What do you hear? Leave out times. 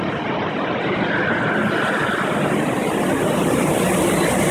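Several go-kart engines running as the karts lap the track, a loud steady din.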